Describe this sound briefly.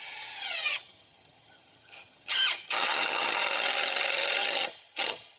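Cordless drill run in several trigger pulls while driving screws into the wooden frame.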